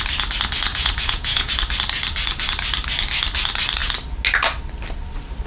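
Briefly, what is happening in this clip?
Makeup setting spray misting the face from a pump bottle.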